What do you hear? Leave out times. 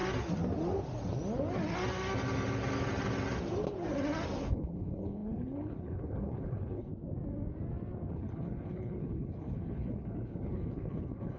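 Nissan 200SX S14 drift car's engine heard from on board, revs rising and falling over and over as the throttle is worked through a drift.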